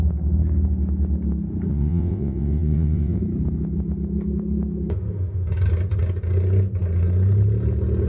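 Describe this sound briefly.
A Volvo 740's four-cylinder engine, breathing through a side-exit exhaust, idles steadily.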